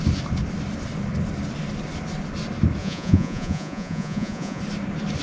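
Yarn rustling and scratching against a crochet hook as single crochet stitches are worked, with a few soft knocks and a low steady hum underneath.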